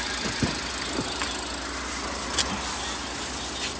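A car engine idling close by, a steady low hum over street traffic noise, with a few faint clicks.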